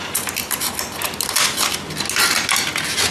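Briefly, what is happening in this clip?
Aluminium foil wrapper being peeled by hand off a Kinder Surprise chocolate egg: scattered light crinkles and clicks of the foil.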